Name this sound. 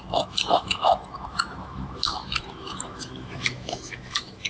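chewing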